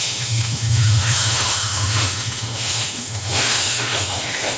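Chicken curry with freshly added cream sizzling in a hot pan while a wooden spatula stirs it, over a steady low hum.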